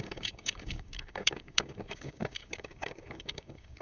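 Irregular light clicks, clinks and knocks of the EcoFlow solar tracker's metal frame parts and bolts being handled and fitted together during assembly.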